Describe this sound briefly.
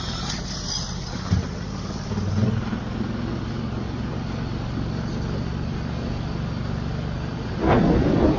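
Motorcycle engine running steadily at low, even revs.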